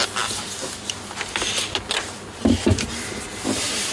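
Handling noise from gloved hands turning a Canon EF 24-70mm f/2.8L USM zoom lens: scattered small clicks and rubbing, with two louder knocks in quick succession a little before three seconds in.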